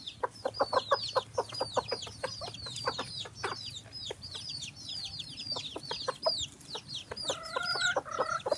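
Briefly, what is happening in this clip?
Chickens feeding. Chicks peep all through with short, high, downward-sliding peeps.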